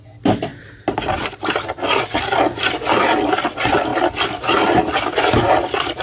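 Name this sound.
utensil scraping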